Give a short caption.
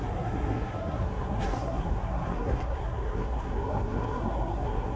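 Steady wind rush and road noise on the microphone of a camera riding along a road.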